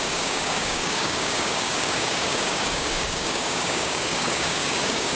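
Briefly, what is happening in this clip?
Irrigation canal water pouring steadily through a row of openings in a concrete water-dividing weir and splashing into the pool below: a constant rush of falling water.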